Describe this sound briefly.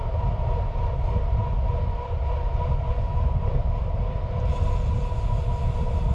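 Steady vehicle running noise: a continuous low rumble with a few faint held tones above it.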